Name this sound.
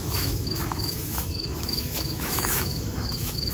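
footsteps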